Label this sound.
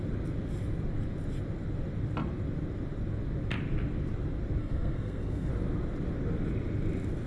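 snooker balls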